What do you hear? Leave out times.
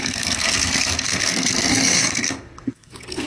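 Glass marbles rolling down a grooved wooden slope, a steady rolling noise in stretches, with sharp clicks as they knock into each other and into the bed of a plastic toy truck.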